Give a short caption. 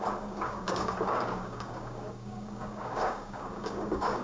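Table hockey game in play: the control rods sliding and rattling in their slots, with irregular sharp clacks of the players and puck.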